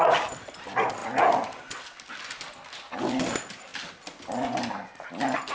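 Two dogs, a border collie and a Catahoula, barking and yipping in short bursts as they play-fight, about five or six bursts in a row.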